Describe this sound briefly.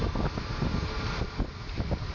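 Kenworth T2000 semi-truck running down a wet road, heard from out of the cab window: a steady low engine drone under tyre and wind noise, with frequent short, irregular thumps.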